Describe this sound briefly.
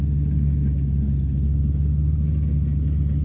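A steady low, engine-like hum that holds level without breaks, with a faint thin high whine above it.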